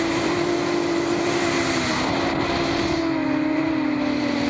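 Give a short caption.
Racing quadcopter's motors and propellers whining steadily, the pitch wavering up and down as the throttle changes.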